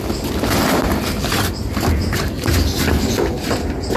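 Shuffling footsteps on gritty concrete and the rustle of a woven plastic cement sack being handled, with several sharp clicks scattered through it.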